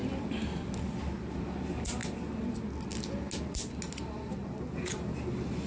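Plastic rings clicking and tapping against each other as they are handled and pressed together, a handful of sharp clicks with the loudest about three seconds in.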